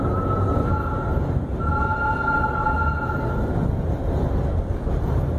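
Vintage R1/9 subway car running, heard from inside the car: a steady rumble of wheels on rail with a high steady wheel squeal that breaks off briefly about one and a half seconds in, then returns louder with a second lower tone before fading near four seconds.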